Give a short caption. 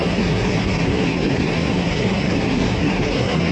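Steady, loud drone of a boat under way: engine noise mixed with a broad rush of wind and water, unchanging throughout.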